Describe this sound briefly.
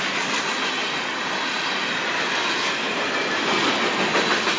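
Open-top hopper cars of a CSX freight train rolling past close by, a steady noise of steel wheels running on the rails.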